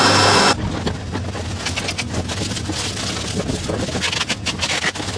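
A UV roll-to-roll sticker printer running with a steady hum of its vacuum fan and motors, with several steady tones, cutting off abruptly about half a second in. Then quieter, scattered rustling and clicking of plastic wrap and cardboard being handled while the machine is packed into a box.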